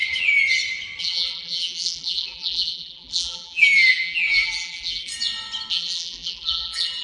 Convent of Santa Catalina de Siena, Oaxaca, Oax., Mexico - Dawn Birds After a Wedding
Recorded with a pair of DPA4060s and a Marantz PMD660
10 April 2016